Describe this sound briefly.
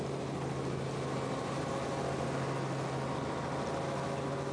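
Robinson R44 Clipper II helicopter heard from inside the cabin in flight: the steady drone of its piston engine and main rotor, with a strong low hum under a constant rush of noise.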